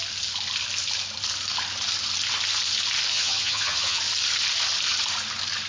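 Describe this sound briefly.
Water dripping and trickling without a break, swelling and easing in level.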